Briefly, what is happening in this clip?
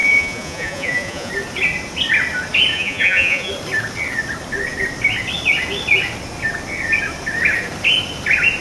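Several birds chirping and singing together: a dense mix of short, high chirps and whistled calls.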